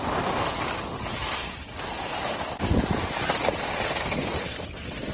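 Wind buffeting the microphone while following a rider down a ski slope at speed, mixed with the steady hiss of a board carving across snow.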